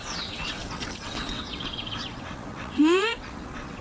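Birds chirping lightly in the background, then about three seconds in a short, loud cry that rises quickly in pitch.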